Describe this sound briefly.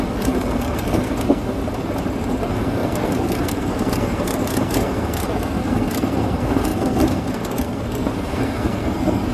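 Yamaha golf cart driving along a gravel lane: a steady running sound with tyre noise and frequent small rattles and clicks.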